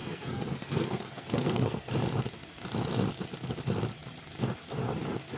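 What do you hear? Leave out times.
Handheld 200 W pulsed laser cleaner ablating black paint off a metal plate: a rough, uneven crackling noise that swells and dips as the beam sweeps, with a thin steady high whine alongside.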